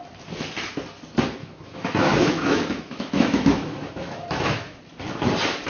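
Packing tape being pulled and ripped off a styrofoam shipping box, with plastic wrap rustling: a series of irregular rips roughly a second apart.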